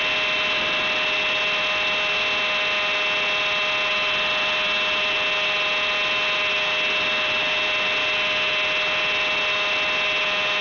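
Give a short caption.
Onboard sound of a small RC model jet's motor and propeller running in flight: a loud, steady whine over rushing air.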